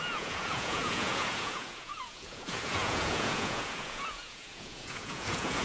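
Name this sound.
ocean waves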